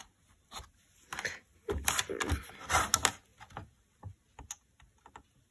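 Irregular light clicks and taps of the Operation game's metal tweezers and the small plastic piece knocking against the plastic board while a piece is fished out of its slot, busiest in the middle. No buzzer sounds, so the tweezers do not touch the edges.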